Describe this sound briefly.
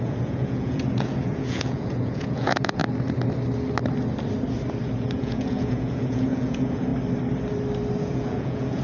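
Steady low hum of a supermarket's refrigerated display cases and ventilation.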